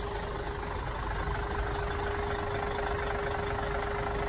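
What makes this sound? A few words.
cricket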